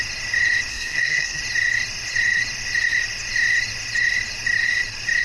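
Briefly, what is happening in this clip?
Night insect chorus: a steady, shrill, high-pitched buzzing of several insects.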